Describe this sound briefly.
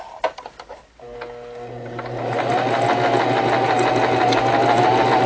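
Domestic electric sewing machine stitching a decorative finishing stitch along a fabric edge. After a few light clicks.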